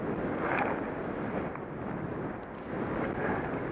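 Steady rush of wind across a helmet camera's microphone while skiing downhill, mixed with the hiss of skis running on groomed snow.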